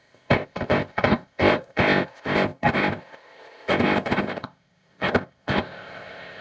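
1949 RCA 8TK29 television's loudspeaker putting out loud bursts of static, about two or three a second, as the front knob is turned, with a longer burst about three and a half seconds in and a stretch of hum near the end.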